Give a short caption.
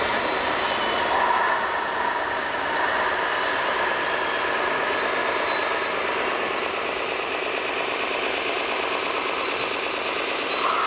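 Lesu LR636 1/14 RC hydraulic track loader working, with a steady mechanical whine from its hydraulic pump and drive motors. The whine swells a few times as the bucket is worked.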